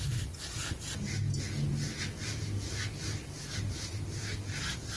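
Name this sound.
hands rubbing herbs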